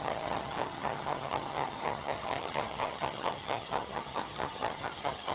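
Steam tank engine dressed as Thomas the Tank Engine working along the line, its exhaust chuffing in a quick, even beat of about four chuffs a second over a steady hiss of steam.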